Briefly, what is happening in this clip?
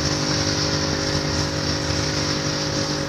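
Aquarium equipment running: a faint, steady electrical hum of several held tones with a constant hiss above it.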